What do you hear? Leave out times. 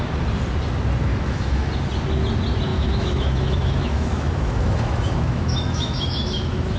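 Park ambience: small birds chirping in several runs of quick trills over a steady low rumble of road traffic.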